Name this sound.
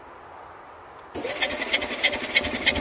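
car engine cranking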